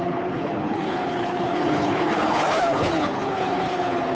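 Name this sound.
race car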